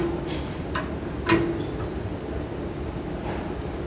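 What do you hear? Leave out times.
A feather wand toy with a small bell clicking and knocking a few times as a kitten swats at it, over a steady background hum.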